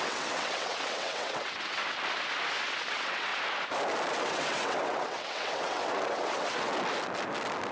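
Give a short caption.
Steady, loud rush of wind buffeting the microphone of a rider speeding down a zip line.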